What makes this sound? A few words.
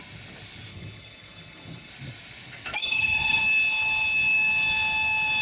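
steam whistle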